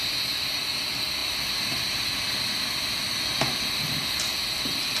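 Steady hiss of oxygen flowing through a Pulmodyne oxygen-driven CPAP circuit, which runs off the tank's pressure with no separate machine. A few light clicks come from the mask being handled.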